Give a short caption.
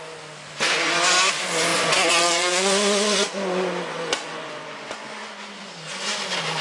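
Rally cars passing one after another at full speed, three in turn, engines revving hard with pitch rising and dropping at each gear change.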